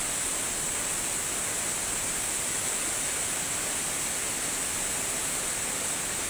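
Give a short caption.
Floodwater rushing and churning across a flooded floor, a steady hiss that does not let up.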